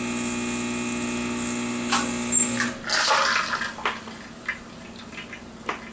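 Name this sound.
espresso machine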